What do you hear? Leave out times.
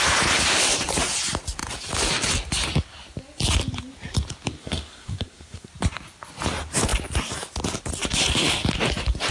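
Handling noise of a phone being moved about and fumbled: irregular knocks and clicks.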